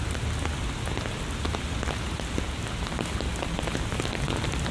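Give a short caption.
Heavy rain falling steadily.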